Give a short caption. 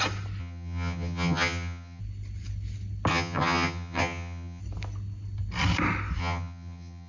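Kitchen knife chopping fresh ginger root on a wooden cutting board: irregular sharp knocks of the blade striking the board, in runs with short pauses.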